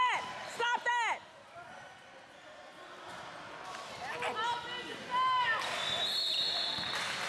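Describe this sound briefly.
Sneakers squeaking on a gym floor.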